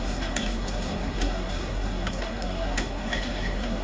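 A pink plastic spoon scraping and tapping inside a glass bowl, with a spoon in a small ice-cream cup: scattered faint light clicks.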